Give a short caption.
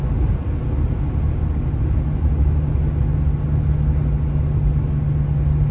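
Car driving along a highway.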